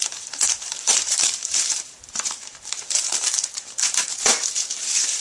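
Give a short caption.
Clear plastic shrink-wrap crinkling in irregular bursts as it is pulled and torn off a sealed trading-card booster box.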